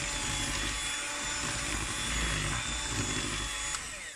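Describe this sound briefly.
Electric hand mixer running steadily with a motor whine, its beaters mixing flour into cake batter.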